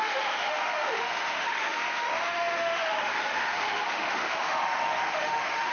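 Large audience applauding steadily, with voices calling out over the clapping.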